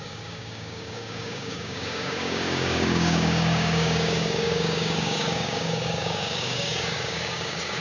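A vehicle engine speeds up about one and a half seconds in, rising in pitch and getting louder, then runs steadily.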